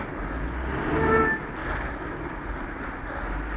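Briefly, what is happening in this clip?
Box lorry's diesel engine running with a low rumble, under wind noise on the microphone.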